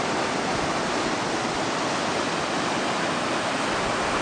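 Steady rushing of fast-flowing water.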